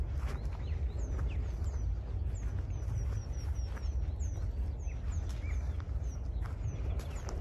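Small songbirds chirping and singing: many short, high, quick notes, thickest around the middle, over a steady low rumble.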